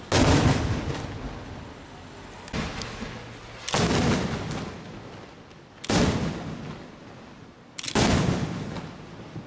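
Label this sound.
fireworks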